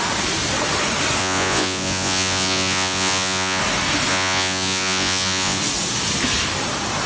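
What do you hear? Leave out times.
Hissing, rustling noise of a projector's plastic casing being handled and slid over a foam sheet. The noise comes and goes in stretches, and a handful of sharp clicks and taps from the casing are heard.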